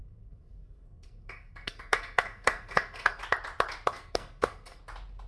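Hands clapping: a quick run of claps at about three a second, starting about a second in and lasting roughly three and a half seconds.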